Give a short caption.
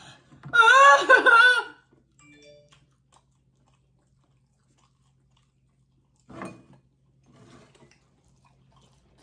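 People chewing spicy sauced meatballs, faint wet mouth sounds and light fork clicks.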